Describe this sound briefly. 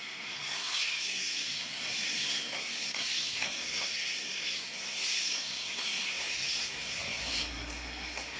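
Electric angle grinder cutting a groove into a concrete floor: a steady harsh grinding hiss that breaks off briefly several times as the blade is lifted from the cut, with the motor's pitch dipping and recovering under load.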